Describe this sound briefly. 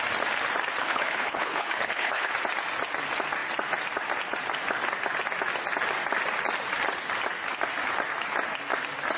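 Spectators applauding: a steady, dense run of many hands clapping.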